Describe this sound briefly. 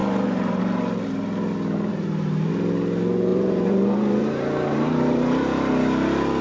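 Land Rover Discovery 1's 3.9-litre petrol engine revving hard under load as the truck works up a steep mud climb, the revs rising and falling as the driver feathers the throttle.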